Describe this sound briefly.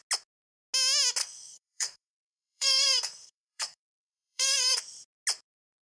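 Squeaky rubber dumbbell dog toy squeezed over and over.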